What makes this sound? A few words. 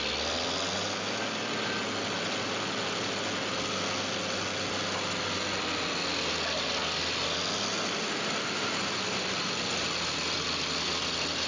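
diesel engine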